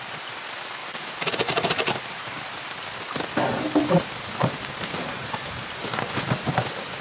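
Mostly near silence with faint clicks: a quick rattle of clicks about one and a half seconds in, then scattered light metallic knocks and clicks as a metal baking tray is slid out of a wood-stove oven and set down.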